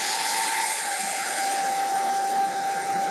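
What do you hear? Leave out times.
CNC router spindle running with a steady high whine over a hiss.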